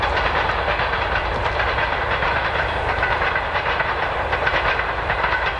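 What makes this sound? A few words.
diesel train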